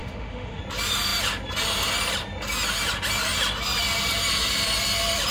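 Huina 1594 RC excavator's electric motors whirring as the boom, arm and body move, starting about half a second in and pausing briefly twice.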